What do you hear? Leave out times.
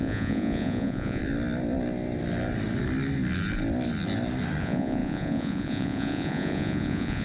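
2008 Suzuki RM-Z250's four-stroke single-cylinder engine running hard, its pitch rising and falling over and over as the rider works the throttle and shifts through gears.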